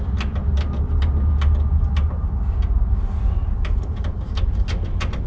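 Walking footsteps: a run of light, sharp clicks about four a second, irregularly spaced, over a steady low hum.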